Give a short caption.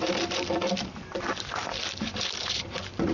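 Bark being torn and scraped off a log by gloved hands: a continuous crackling, tearing rasp with rapid small clicks. The bark has been loosened by boring insects and comes away easily.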